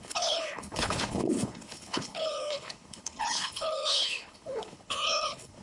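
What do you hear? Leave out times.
A litter of kittens meowing over and over, many short high cries overlapping one another.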